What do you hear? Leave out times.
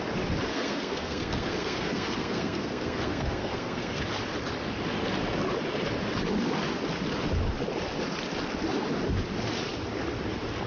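River water rushing steadily.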